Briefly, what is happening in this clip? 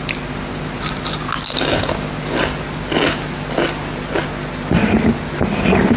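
Close-up crunching and chewing of crisp tortilla chips.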